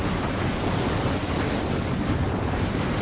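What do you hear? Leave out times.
Heavy wind buffeting the microphone of a motorcycle at highway speed, with the engine running steadily underneath as a low hum.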